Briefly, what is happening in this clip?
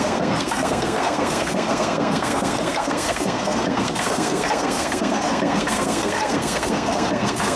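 Automated assembly machine with pneumatic actuators running: a steady mechanical clatter with air hiss and many small rapid clicks.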